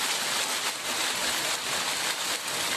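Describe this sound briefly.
Small hail pelting a wooden deck: a steady, dense hiss made of countless tiny ticks of hailstones striking.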